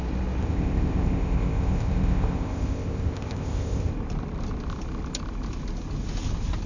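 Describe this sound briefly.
A car driving slowly, heard from inside its cabin: low engine hum and road noise that swell and ease several times as the car speeds up and slows, with a few light clicks and rattles.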